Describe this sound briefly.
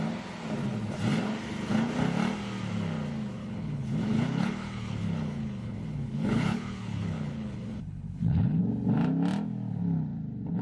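2015 Nissan Titan's 5.6-litre VK56 V8 revving again and again through a louder cat-back exhaust with a smaller replacement muffler, its pitch rising and falling with each rev.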